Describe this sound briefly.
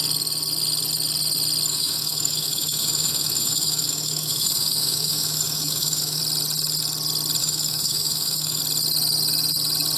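Milling machine end mill cutting a metal workpiece: a steady high-pitched whine over a low motor hum.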